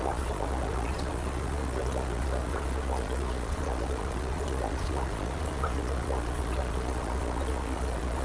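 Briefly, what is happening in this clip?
Aquarium airstone bubbling steadily: a constant trickling water sound with small scattered bubble pops, over a low steady hum.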